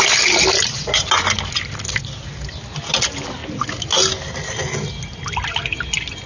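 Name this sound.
tap water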